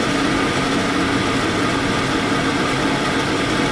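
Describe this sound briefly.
Kitchen range hood's exhaust fan running steadily: even airflow noise with a low hum underneath.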